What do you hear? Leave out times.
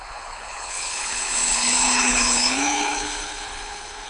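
Motor and propeller of a radio-controlled motor glider whining as the plane makes a low pass.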